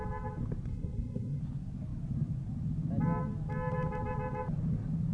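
Vehicle horn honking: one note cuts off about half a second in, then a short toot and a longer blast of about a second come around three to four seconds in, over a steady low rumble.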